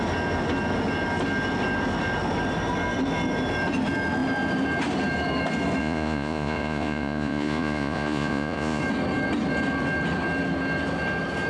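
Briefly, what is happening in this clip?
Diesel freight train passing close by.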